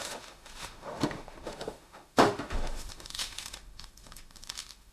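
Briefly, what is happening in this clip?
Foil wrappers of Panini Ascension basketball card packs being torn open and crinkled by hand, in irregular sharp crackles and rustles.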